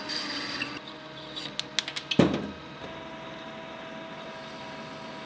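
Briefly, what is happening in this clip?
Metal lathe turning brass stock with the cutting tool working the spinning piece.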